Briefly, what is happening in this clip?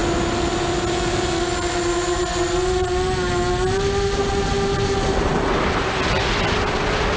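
Brushless motors and propellers of a 180-size FPV mini quadcopter whining steadily, heard through its onboard camera, with the pitch stepping up slightly as the throttle changes.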